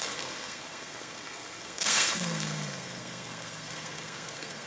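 A single machete slash through fern undergrowth about two seconds in: a sharp swish and chop that dies away quickly, followed briefly by a faint low, slightly falling tone.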